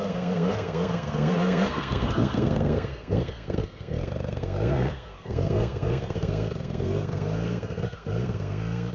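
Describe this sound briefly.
Enduro dirt bike engines revving hard, their pitch repeatedly rising and falling as the bikes claw up a steep rocky slope.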